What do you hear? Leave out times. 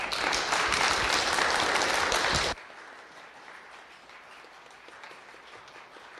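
A congregation applauding.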